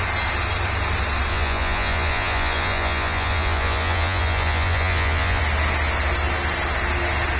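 Steady low rumble of the car ferry Emerald Isle's engines as it passes close by, under a continuous hiss.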